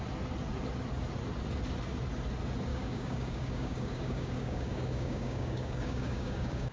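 Coach bus on the move: engine running steadily under road noise, with a low hum. Near the end the sound drops suddenly to a quieter hum.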